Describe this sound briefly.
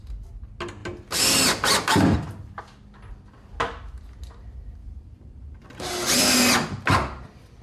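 Cordless drill/driver run in four short bursts, driving screws to fasten metal angle along the edges of a cold air return opening in the ductwork. Faint clicks and knocks of handling come between the runs.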